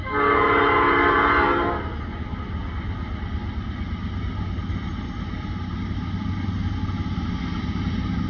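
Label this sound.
freight train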